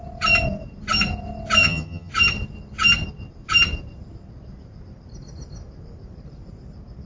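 Grey francolin giving a series of seven loud, harsh calls, evenly spaced at about one and a half a second, then falling silent.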